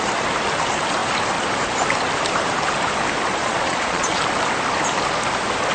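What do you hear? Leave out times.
Mountain creek water running steadily, a continuous even rush of flowing water.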